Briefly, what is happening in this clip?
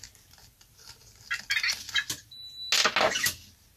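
Scattered light clicks and knocks of a hex driver and plastic RC car parts being handled as a front wheel comes off a HoBao EPX RC car.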